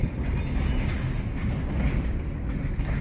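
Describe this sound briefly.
BOXNHL open freight wagons rolling past, their steel wheels giving a steady low rumble on the rails.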